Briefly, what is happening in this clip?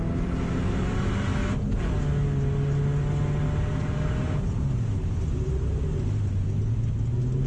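2007 Subaru Impreza's flat-four boxer engine revving under racing load. Its pitch climbs as the car accelerates, drops sharply when it lifts or shifts, and runs steadier in between.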